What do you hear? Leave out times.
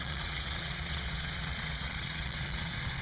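Tractor engine under full load pulling a weight-transfer sled, running loud and steady.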